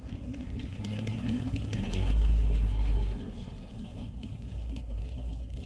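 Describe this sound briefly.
Engine of a 1979 Ford pickup truck running, rising and falling in level, as the truck is driven off and parked.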